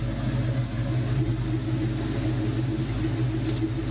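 Car engine running steadily with an even, low rumble, holding one pitch without revving up or down.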